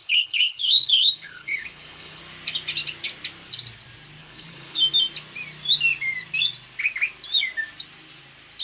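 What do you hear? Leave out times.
Chestnut-capped thrush (anis kembang) singing a fast, varied, unbroken stream of high chirps and quick whistled sweeps.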